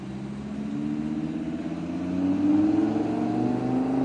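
Lamborghini Huracán's V10 engine accelerating hard past, the note climbing steadily in pitch and getting louder, loudest about three seconds in.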